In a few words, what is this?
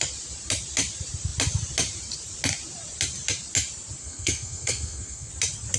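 knife chopping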